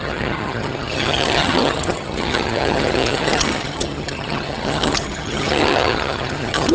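Wind buffeting the microphone over small waves lapping at a rocky, seaweed-covered shoreline, with a few light clicks scattered through.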